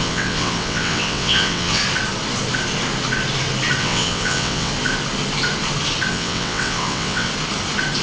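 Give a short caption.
Aquarium water dripping and bubbling.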